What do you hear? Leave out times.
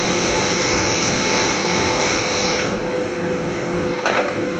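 Small Lego Technic electric motor running.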